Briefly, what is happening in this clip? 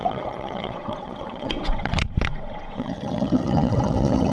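A scuba diver breathing underwater through a regulator: long spells of bubbling exhaust noise alternate with shorter hissing inhalations, about three breaths in all.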